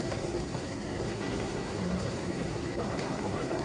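Roe deer ragù simmering in a wide pan, a steady soft bubbling, while a wooden spoon stirs through it.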